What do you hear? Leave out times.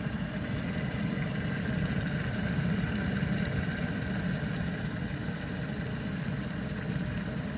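Cuisinart JK-17P1 stainless steel electric kettle heating water, a steady low rumble of water coming up to the boil.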